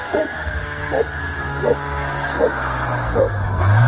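Arctic Cat Bearcat snowmobile engine running steadily, rising in pitch near the end as it revs and pulls away. Over it a dog barks six times at an even pace.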